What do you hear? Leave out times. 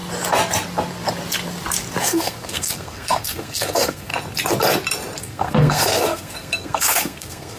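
Eating at the table: chopsticks clicking irregularly against glass bowls and plates, mixed with biting and chewing.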